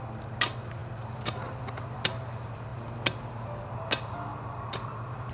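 A metal-bladed hoe chopping into dry, clumpy soil, six sharp strikes at an even pace of a little under one a second, over a steady low hum.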